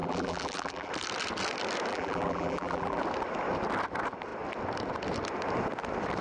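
Tropical cyclone wind blowing hard over a sailboat's deck and rigging and buffeting the microphone, with rain spattering in short ticks.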